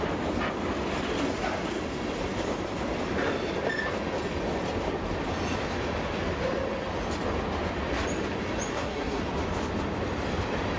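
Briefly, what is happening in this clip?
Freight train of open-top gondola cars rolling past close by: a steady rumble with wheels clacking over the rails, and now and then a brief high wheel squeal.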